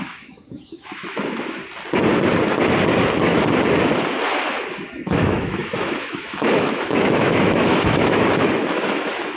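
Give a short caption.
Aerial firework shells bursting in a display.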